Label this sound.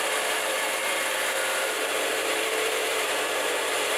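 grinder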